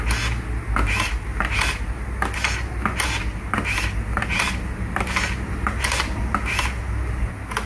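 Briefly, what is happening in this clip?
Hard plastic parts of a toy RC dump truck clicking and snapping as they are handled and taken apart.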